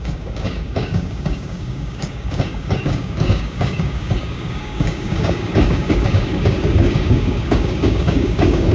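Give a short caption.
Class 323 electric multiple unit rolling in over the junction pointwork, its wheels clicking over the rail joints and crossings. The clicks come thicker and the running louder as it nears.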